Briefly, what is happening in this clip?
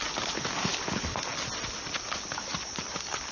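Hoofbeats of a ridden Tennessee Walking Horse on a dirt trail, an uneven clip-clop that fades as the horse moves away.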